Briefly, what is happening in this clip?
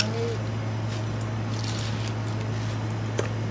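Chopped napa cabbage being gathered by gloved hands and dropped into a stainless steel bowl: soft, crisp leaf rustles with a few light taps, over a steady low hum.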